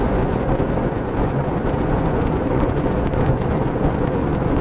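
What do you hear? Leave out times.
Car cabin noise while driving: engine and tyres running steadily on a paved road, heard from inside the car, slowly growing a little louder.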